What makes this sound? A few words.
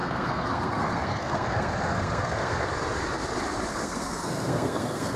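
jet airliner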